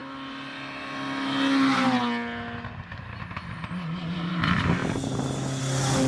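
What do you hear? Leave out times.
Rally cars passing one after another at full throttle, engines revving high and the note climbing and falling through gear changes, each pass swelling loud as the car goes by.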